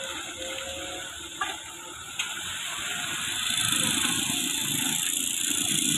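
Engines of a 4x4 pickup and a loaded dump truck working hard in deep mud as the pickup tows the truck: a rattly low rumble that grows louder from about halfway in, with two sharp clicks shortly before.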